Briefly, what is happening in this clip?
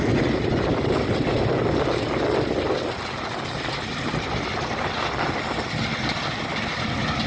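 Massey Ferguson 300 combine harvesters running in the crop: a steady mechanical din of engine and threshing machinery.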